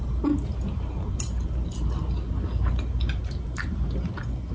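A person chewing food close to the microphone: scattered soft wet clicks and smacks of the mouth.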